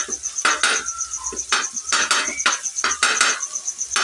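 Metal turner scraping and stirring masala on a tawa griddle in quick, repeated strokes, about three a second.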